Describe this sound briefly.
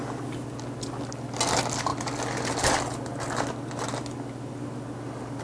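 Thin plastic bag crinkling and rustling in irregular bursts as a live octopus is pulled up out of it by hand, over a steady low hum.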